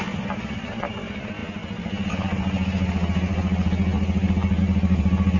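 A vehicle engine running steadily, a low hum with a quick pulsing beat that grows louder from about two seconds in.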